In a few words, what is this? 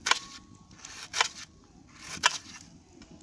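knife chopping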